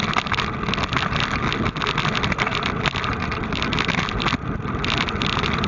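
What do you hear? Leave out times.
Steady, continuous rumbling noise of a moving vehicle, with no distinct engine note standing out.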